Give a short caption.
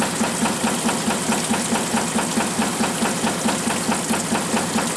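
Mineral shaking table running.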